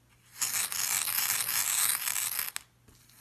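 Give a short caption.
Pink moldable sand crunching as a clear glass is pressed down through it onto a mirror: a dense, gritty crunching and grinding of sand against glass.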